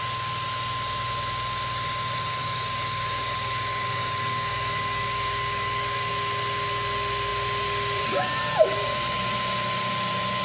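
Cetus3D desktop 3D printer running as it gets ready to print: a steady high whine over a low hum, and a stepper motor humming on one note for about five seconds while the nozzle and build plate close together. About eight and a half seconds in, a short rising-and-falling motor whine ends in a click.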